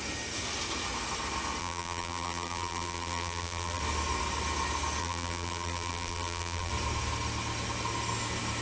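A steady low hum, with a fainter, even higher tone joining about half a second in.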